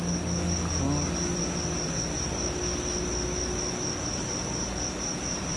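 Crickets chirping in a steady, high-pitched pulsing trill, with a faint low hum underneath that fades out partway through.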